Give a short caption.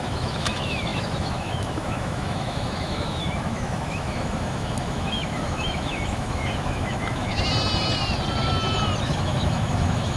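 Sheep bleating in a hillside field.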